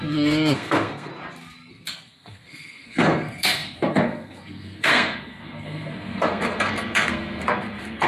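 Irregular knocks and clunks, about nine of them, as a bent steel roll-cage bar is worked into place against the inside of a 1964 Dodge wagon's body; the loudest come about three and five seconds in.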